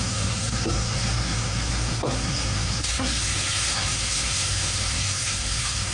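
A chef's knife cutting through cherry tomatoes onto a cutting board, three sharp knocks about a second apart. Then chicken frying in a pan gives a hissing sizzle as it is stirred, over a steady low hum.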